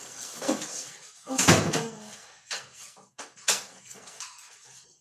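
Plastic shopping bag rustling as groceries are unpacked. About one and a half seconds in, a heavy item is set down with a loud thud, followed by a few sharp clicks and knocks.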